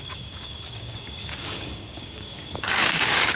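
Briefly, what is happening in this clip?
A plastic bag crinkling in a few short bursts as a hand rummages through the food in it.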